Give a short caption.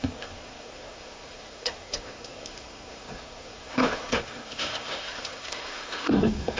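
Dry soot, crumbled mud and broken brick rubble scraped and raked out of an old brick stove's firebox with a gloved hand and a wooden stick.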